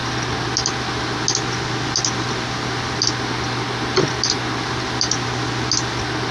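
Computer mouse clicking faintly, about eight clicks spaced roughly a second apart, many as quick double clicks, over a faint steady hum.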